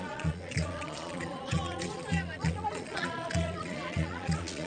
Fragment del Bureo organitzat pel bar l'Ovella Negra de Castelló de la Plana durant les Festes de la Magdalena 2022. La peça interpretada són les Marineries de Castelló.
Castelló / Castellón, Comunitat Valenciana, España, 22 March 2022